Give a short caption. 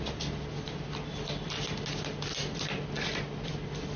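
Tarot cards being shuffled by hand, passed from one hand to the other: a string of soft, irregular card flicks and slaps.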